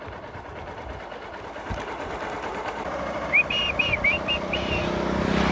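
A motorcycle coming up from behind, its engine noise growing louder. Its horn sounds a quick run of about six short beeps a little past halfway.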